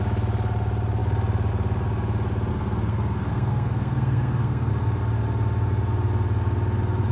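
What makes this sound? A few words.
motorcycle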